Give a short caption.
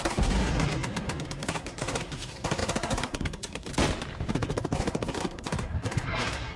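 Battle gunfire: rapid bursts of automatic submachine-gun and machine-gun fire mixed with single shots, near-continuous.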